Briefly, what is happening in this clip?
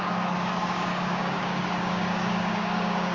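Ice hockey arena crowd cheering a home goal.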